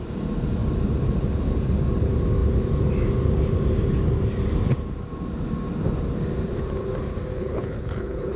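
Steady hum and low rumble of running HVAC equipment, with a couple of short knocks from handling the open cabinet about three and a half and four and a half seconds in.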